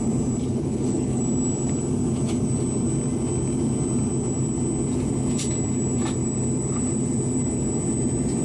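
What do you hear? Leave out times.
Pratt & Whitney JT8D-219 turbofan of an MD-88 running steadily at low power, heard inside the cabin beside the tail-mounted engine: a dense low rumble with a thin, steady high whine.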